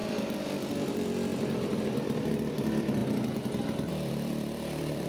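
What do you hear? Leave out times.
1953 Atco 14-inch cylinder lawn mower's two-stroke petrol engine running steadily while cutting grass, its pitch wavering slightly with the load.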